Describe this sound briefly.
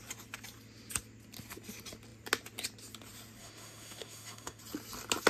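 Scissors snipping and clicking as a powder foundation's packaging is cut open, with light handling rustle.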